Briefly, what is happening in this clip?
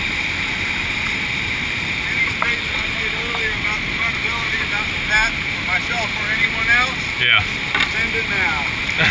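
Steady rushing of a flooded river's whitewater rapids.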